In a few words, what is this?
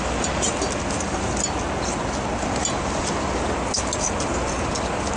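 metal clinking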